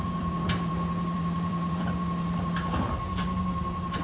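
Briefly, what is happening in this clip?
Peterbilt 337 diesel garbage truck with a New Way Viper rear-loader body working its hydraulic packer: the engine revs up and settles back several times as the blade cycles, with carts knocking against the hopper. A steady high-pitched beeping runs through about the first two-thirds, the warning that the body has reached full capacity.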